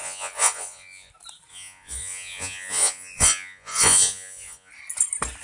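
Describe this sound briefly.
Rustling, scraping and clicking of hands pressing potting soil into a cut plastic bottle planter, with the plastic crinkling and handling noise.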